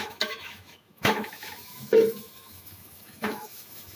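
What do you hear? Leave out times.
Metal spoon and utensils clinking and knocking against an iron tawa and containers while a roti cooks on it: a string of sharp clinks.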